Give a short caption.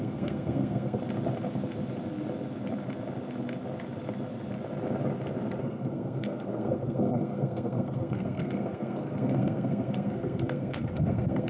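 Fire burning a pile of sneakers, rubber soles and suede and fabric uppers: scattered sharp crackles and pops over a steady low rushing noise.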